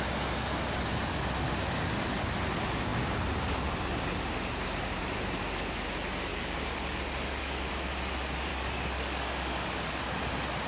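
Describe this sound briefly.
Water from the Fontana dell'Acqua Paola pouring from its spouts into the large stone basin: a steady rush of falling water.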